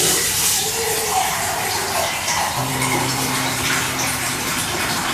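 Water running from a kitchen tap into a sink, steady throughout. A low steady tone comes in about halfway through.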